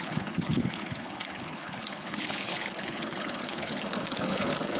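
A car's engine approaching, growing louder from about two seconds in. There are a few soft knocks in the first second.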